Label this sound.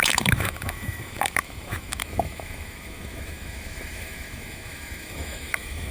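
water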